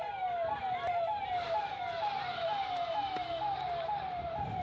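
Police vehicle siren wailing in a fast repeating pattern: each cycle jumps up and then glides down, about twice a second.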